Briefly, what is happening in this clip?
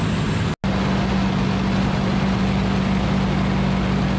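Steady engine drone and wind noise from inside a light aircraft's cabin.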